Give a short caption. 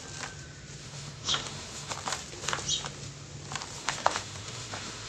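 Dry cement lumps crushed and crumbled in bare hands, making irregular gritty crunches and crackles, with the loose powder sifting down into a plastic basin.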